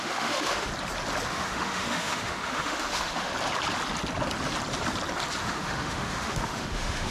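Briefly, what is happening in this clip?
Steady wind and small waves washing over a rocky, shallow shoreline, with wind buffeting the microphone.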